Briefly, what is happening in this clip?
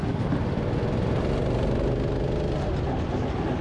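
Go-kart engine running hard, its pitch rising and falling over and over with the throttle.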